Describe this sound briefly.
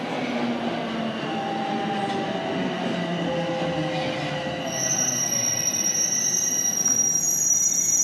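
A Toronto Rocket subway train braking into a station. The rumble of its wheels on the rails gives way to a propulsion whine sliding down in pitch as it slows to a stop.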